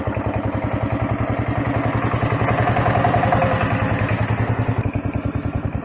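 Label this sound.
engine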